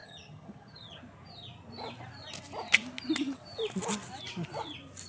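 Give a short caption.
Chickens calling.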